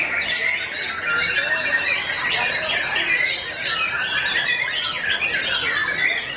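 Caged white-rumped shamas (murai batu) singing together, a dense, unbroken chorus of fast whistled phrases and harsh squawking notes.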